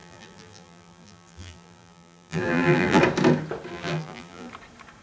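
Plastic case halves of a Texas Instruments Speak & Spell handled on a tabletop. A few faint clicks are followed, about two and a half seconds in, by a sudden loud scraping and rubbing of plastic that lasts about a second and a half and then trails off.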